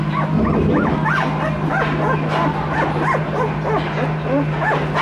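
Two-week-old Noble Asian Bear puppies (Tibetan Mastiff, American Akita and Caucasian Ovcharka cross) whimpering and squeaking together in many short, overlapping rising-and-falling cries. A steady low hum runs underneath, and there is a dull bump about half a second in.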